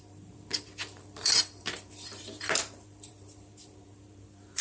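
A few short, sharp clicks and taps of rolled-newspaper sticks and a small plastic scale being handled and set down while lengths are marked, the loudest near the end, over a faint steady hum.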